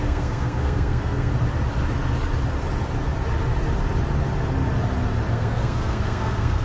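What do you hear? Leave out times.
Cab interior of an International semi truck with a MaxxForce 13 diesel cruising at highway speed: a steady low engine drone mixed with road and tyre noise.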